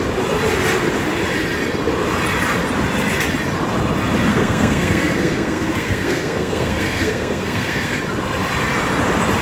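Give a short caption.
Ethanol tank cars of a freight train rolling past at speed, wheels clacking rhythmically over the rail joints and crossing.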